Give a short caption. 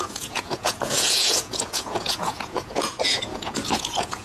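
Eating sounds from braised lamb bone marrow: wet smacking and chewing clicks.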